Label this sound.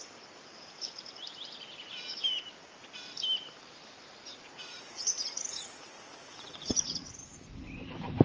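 songbird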